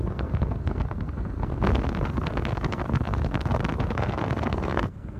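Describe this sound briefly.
Wind rushing over the microphone and road noise through the open window of a moving car. The sound shifts abruptly a few times between short clips.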